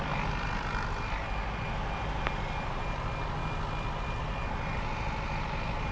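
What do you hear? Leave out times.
Piper PA-28 light aircraft's piston engine running steadily at low taxi power, a continuous drone.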